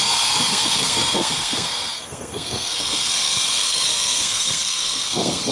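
Green anaconda breathing: a loud, long hissing breath breaks off about one and a half seconds in, and a second long breath follows until near the end.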